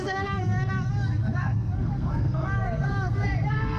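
A group of men shouting and cheering together in short bursts, over street-crowd babble and a steady low rumble.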